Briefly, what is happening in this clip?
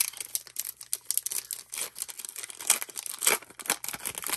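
Foil wrapper of a Panini NBA Hoops trading-card pack being torn open and crinkled.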